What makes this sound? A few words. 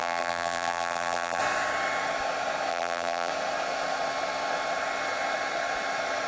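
hair dryer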